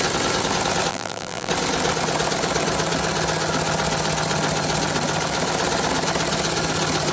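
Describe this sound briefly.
LEGO pneumatic engine running fast: its cylinder, valve and tyre flywheel make a rapid, even mechanical rattle.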